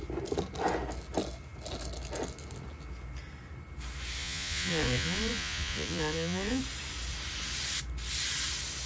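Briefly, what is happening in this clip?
Airbrush spraying paint: the compressed-air hiss from the nozzle runs in long passes, stopping and restarting several times with short pauses between.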